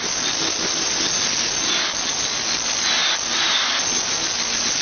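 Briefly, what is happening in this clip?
Electric chipping hammer with a flat chisel, rattling steadily as it breaks glued-down wood flooring off the concrete subfloor.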